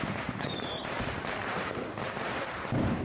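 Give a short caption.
Consumer fireworks going off all around: a continuous dense crackle of firecrackers.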